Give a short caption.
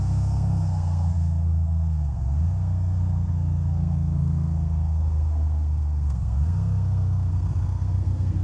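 2006 Ducati Monster 620's air-cooled L-twin engine running as the bike is ridden, heard loud and steady from the rider's position. The engine note dips briefly and recovers a few times.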